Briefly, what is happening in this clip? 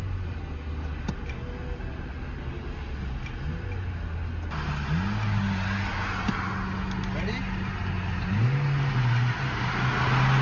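Car engine and road noise heard from inside the cabin as the car accelerates on a highway. The engine note climbs in pitch and steps through several gear changes.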